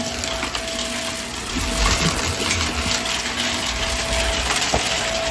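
Vacuum cleaner running steadily with a motor whine, with a few sharp ticks of debris being sucked up. The clearest tick comes about four and a half seconds in.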